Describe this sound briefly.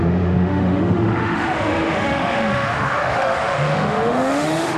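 Turbocharged 1JZ-GTE straight-six in a JZZ30 Toyota Soarer, upgraded to a GT3-series turbo, revving up and down repeatedly through a drift.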